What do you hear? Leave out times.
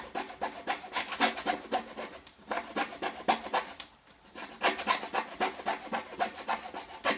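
White solder mask being scraped off an aluminium-base metal clad PCB to expose the dielectric layer: quick repeated rasping strokes with short breaks now and then.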